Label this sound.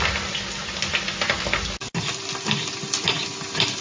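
frying potatoes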